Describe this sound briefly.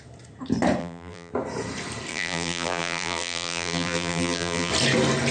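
Manual toothbrush scrubbing teeth in quick back-and-forth strokes.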